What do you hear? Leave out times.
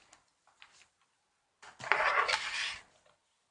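Sheets of paper being shuffled and gathered into a stack on a table.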